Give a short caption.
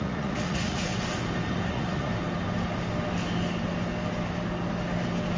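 Amtrak Crescent passenger train rolling away along the track.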